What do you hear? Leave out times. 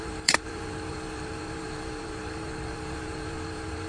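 Sharp single clicks of a computer mouse, irregularly spaced.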